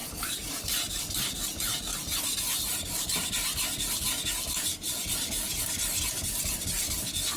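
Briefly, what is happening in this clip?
Carbon-steel (aogami) knife blade being stroked back and forth on a wet King 1000 grit whetstone, a rhythmic gritty rasping, setting up the edge on a dulled blade.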